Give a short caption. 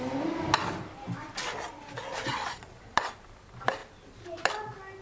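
Metal spoon and whisk stirring and scraping in a small frying pan and a plastic mixing bowl, with many quick clinks of metal against the pan and bowl.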